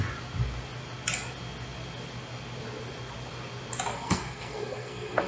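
Several faint computer mouse clicks, scattered and irregular, over near-silent room tone with a low steady hum.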